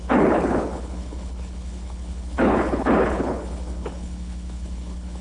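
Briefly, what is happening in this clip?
A gun battle: about twenty gunshots in irregular clusters, each with a short echoing tail.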